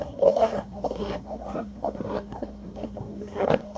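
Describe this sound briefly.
Refrozen shave ice being bitten and chewed, close-miked: dense, irregular crunching and crackling of the ice pieces between the teeth, over a steady low hum.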